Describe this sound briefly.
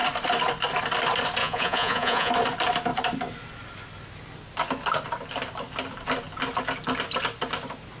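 A spoon stirring powdered drink mix with water in a clear plastic cup, making a fast run of light clicks against the cup wall.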